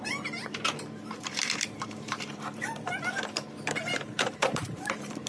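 Screwdriver and hands working a plastic tail light housing onto a Jeep Wrangler JK's body: scattered clicks, ticks and small scrapes at an irregular pace, with short high chirping calls in the background.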